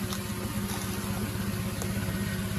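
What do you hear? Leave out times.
Engine of an old, open-topped Suzuki Jimny off-roader running steadily.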